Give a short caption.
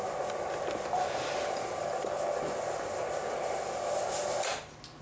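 Electric motor of a roll-down projection screen running as the screen lowers.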